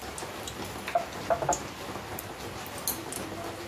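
Cooking oil heating in an empty kadai, giving scattered small ticks and pops, a few close together about one and a half seconds in.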